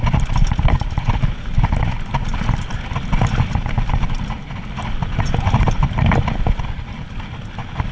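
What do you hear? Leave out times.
Mountain bike descending a rough dirt and gravel trail at speed: tyres crunching over stones and the bike rattling and clattering over bumps in an irregular stream of knocks, with deep wind rumble on the microphone.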